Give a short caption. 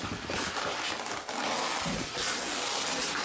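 Footsteps, creaks and scuffs of someone making their way down a debris-strewn staircase, with scattered knocks and clicks.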